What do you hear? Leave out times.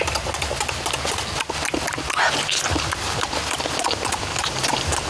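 Close-up eating noises: rapid, irregular lip smacking and wet chewing while eating cooked duck eggs.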